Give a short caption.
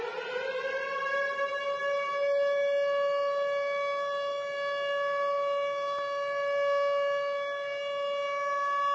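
Tornado siren wailing.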